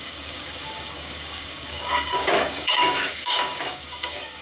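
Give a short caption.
Paneer and peas frying in masala in a pressure cooker, stirred with a steel spoon: a steady sizzle.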